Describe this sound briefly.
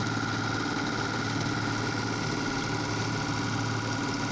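Trolling fishing boat's motor running steadily.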